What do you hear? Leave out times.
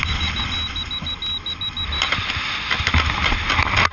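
Freefall wind rushing loudly over a helmet camera's microphone, falling away as the parachute deploys.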